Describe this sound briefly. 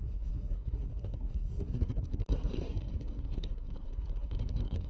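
Car driving at highway speed: a loud, steady rumble of wind buffeting the microphone mixed with road noise.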